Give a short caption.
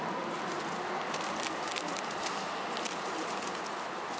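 Feral pigeons pecking and cooing at close range. Scattered sharp clicks sit over a steady rushing background noise.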